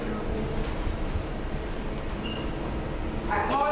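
The unmuted sound of the shop floor: a steady rumbling hum with background chatter. A voice comes in loudly near the end.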